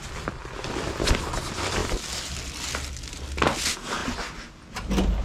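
Rustling and handling noise as riding gloves and clothing rub close to a body-worn camera microphone, with scattered clicks and knocks. A louder low bump comes about four and a half seconds in as a hotel room door is pulled open, with a latch click near the end.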